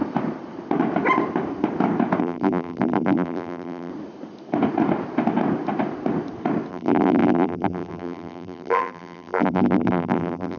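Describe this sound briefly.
Fireworks display.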